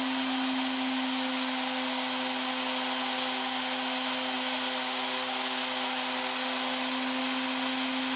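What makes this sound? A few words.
tool post grinder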